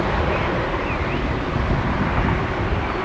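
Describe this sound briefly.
Airbus A380 jet airliner on approach to land, heard as a steady, distant rumble of jet engine noise, with wind buffeting the microphone.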